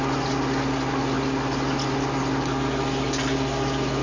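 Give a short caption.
Aquarium running: a steady hum from the tank's pump equipment under a constant bubbling and trickling of water from the bubbler.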